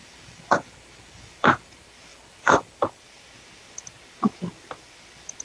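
Three sharp clicks about a second apart, followed by several fainter clicks and ticks.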